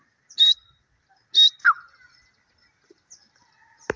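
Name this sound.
francolin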